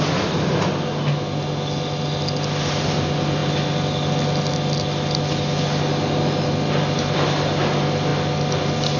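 Steady low mechanical hum, with a few faint scrapes of a straight razor drawn across facial stubble.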